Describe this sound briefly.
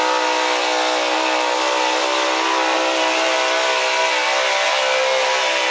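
Gas engine of a red square-body Chevrolet 4x4 pulling truck running flat out at high revs under load while dragging the pulling sled.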